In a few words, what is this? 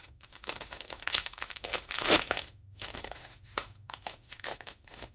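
foil wrapper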